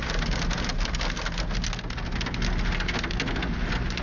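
4x4 driving over a rough dirt track, heard from inside: a low, steady engine hum under a dense, continuous crackle of clicks and rattles.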